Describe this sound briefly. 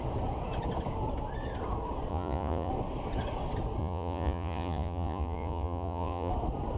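Matterhorn fairground ride running at speed, its cars swinging round the undulating circular track: a steady, loud mechanical rumble.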